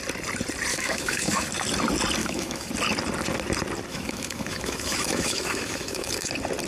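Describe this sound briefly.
Muffled underwater water noise picked up through a GoPro's waterproof housing, with scattered sharp clicks and knocks.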